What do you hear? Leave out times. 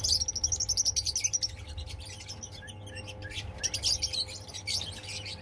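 A large flock of lovebirds, mostly Fischer's lovebirds, chirping and squeaking constantly in overlapping high calls.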